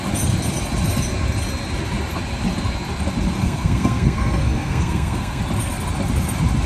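Electric multiple unit rolling slowly along the platform track: a low rumble of wheels on rail with irregular knocks, over a faint steady high whine.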